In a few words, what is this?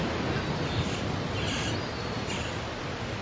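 ocean waves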